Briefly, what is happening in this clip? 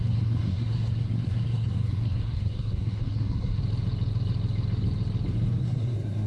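Fishing boat's engine running steadily.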